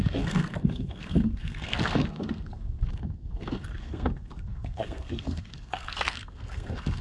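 A blanket being pulled up and tucked in close to the microphone, giving a run of irregular fabric rustles, over a steady low wind rumble.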